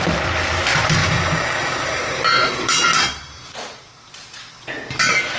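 Cockle shells knocking as they are set into a stainless steel steamer basket over boiling water, with a steady boiling hiss underneath. About two and a half seconds in, a stainless saucepan lid clinks and rings several times as it goes onto the pot, and a single metal clink comes near the end.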